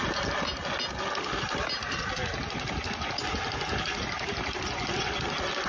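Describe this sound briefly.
A workshop wood lathe's motor running steadily.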